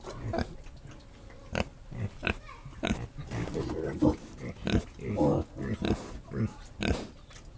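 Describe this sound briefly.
Pigs grunting.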